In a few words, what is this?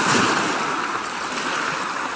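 ocean waves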